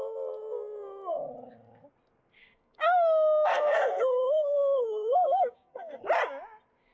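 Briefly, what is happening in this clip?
A dog howling.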